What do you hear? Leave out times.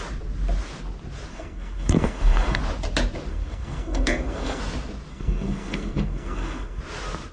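Handling noises in a small room.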